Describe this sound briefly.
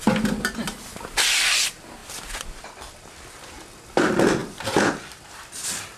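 A small wooden table knocked and scraped as it is carried and set down on a concrete floor.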